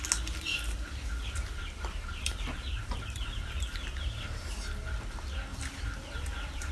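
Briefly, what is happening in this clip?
Chickens clucking, mixed with frequent short clicks and smacks of people gnawing on chicken feet.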